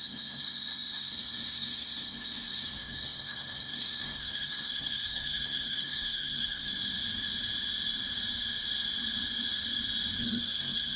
華龍巷, 五城村Nantou County - Cicadas and Bird sounds
Cicadas cry, Bird sounds
Zoom H2n MS+XY